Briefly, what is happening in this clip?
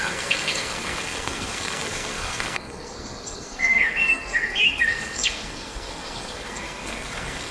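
Small birds chirping and singing in short, scattered phrases.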